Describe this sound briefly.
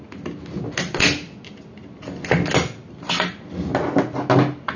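Steel and wooden parts of a Norinco Type 56 AK rifle being handled and fitted during stripping: a string of sharp metallic clicks and clacks.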